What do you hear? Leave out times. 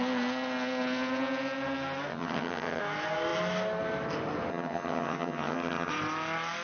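Several cars' engines revving hard on a track, each pitch climbing and dropping again as they shift and brake, with more than one car heard at once.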